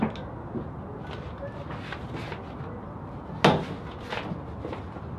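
A glass-paned commercial door's metal lever handle and latch clacking sharply once as the door is pulled open about three and a half seconds in, followed by a few lighter knocks as the door swings.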